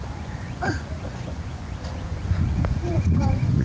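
A toddler's short vocal sounds and squeaks over a low rumble that grows louder in the last second and a half.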